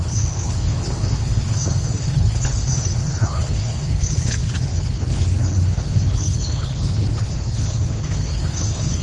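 Outdoor background: a steady low rumble with short, high chirps repeating every second or so, and a single sharp click about four and a half seconds in.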